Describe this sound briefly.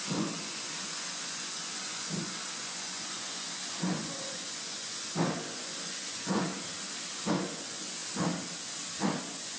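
GWR Hall-class 4-6-0 steam locomotive working its train.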